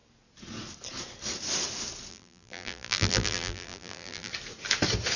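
Garden soil tipped from a plastic scoop into a plastic bucket of wet coco coir and sawdust, pattering and rustling in uneven spurts starting about half a second in, with the scoop scraping through the mix and giving a few dull knocks.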